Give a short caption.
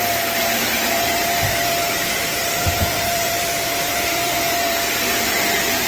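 Carpet steam-cleaning extraction machine running steadily: a constant suction hiss with a faint steady whine, broken by a few brief knocks and clicks.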